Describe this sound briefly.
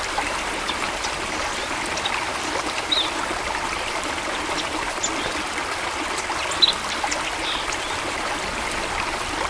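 Small waterfalls cascading into a stream: a steady rush and trickle of flowing water.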